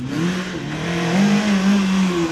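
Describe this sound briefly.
Rally car engine revving hard, its pitch climbing through the gears and dropping sharply at each shift or lift-off, several times over.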